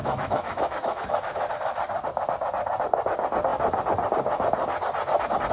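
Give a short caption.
Continuous rubbing on a floor surface, a hand working a freshly filled hard-wax repair smooth.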